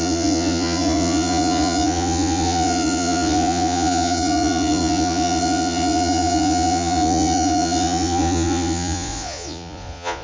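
Small handheld rotary tool running at high speed with a steady whine, its bit pressed against a plastic computer-mouse shell, the pitch wavering slightly under the load. Near the end it is switched off and its pitch falls as it spins down, followed by a couple of knocks.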